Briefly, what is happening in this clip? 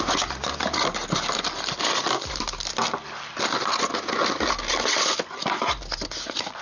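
Small cardboard sweet box being torn open by hand and its contents handled: a dense run of tearing, rustling and crinkling.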